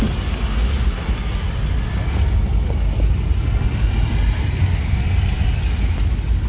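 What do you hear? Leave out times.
Steady rumble of a car's engine and tyres on the road, heard from inside the moving car.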